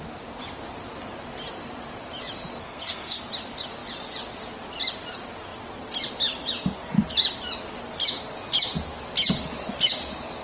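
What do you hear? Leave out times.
A small songbird singing.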